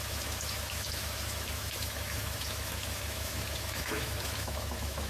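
Cassava chip slices deep-frying in hot oil: a steady sizzle with scattered small crackles as the raw slices bubble.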